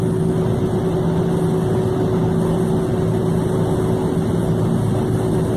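Low steady electrical hum with faint hiss: room tone, with no distinct events.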